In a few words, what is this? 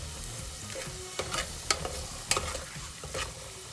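frying food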